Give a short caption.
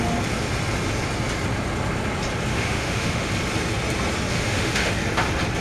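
Battery-powered Trackmaster toy train running along plastic track: a steady motor whir.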